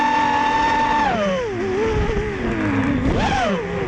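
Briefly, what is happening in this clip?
Racerstar 2205 2300kv brushless motors of a GEPrc X250 FPV quadcopter spinning DAL 5045 bullnose three-blade props, heard from the onboard camera. The whine swoops up and down in pitch with throttle through repeated punches and dives.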